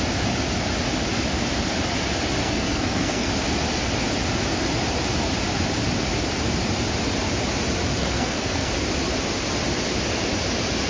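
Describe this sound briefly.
Steady rushing roar of a large waterfall and river rapids in heavy flow.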